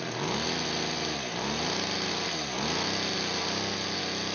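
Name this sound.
brush cutter engine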